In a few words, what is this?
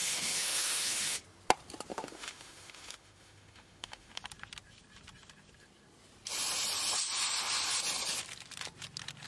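spray can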